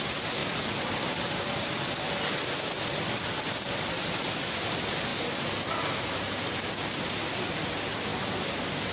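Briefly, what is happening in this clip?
Steady machine noise of an automatic kettle popcorn processing line running: a constant even hiss with faint humming tones.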